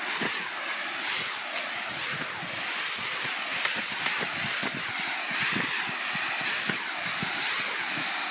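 Lawn sprinkler spraying water up through a trampoline mat, a steady hiss, with irregular thumps of feet landing on the wet mat.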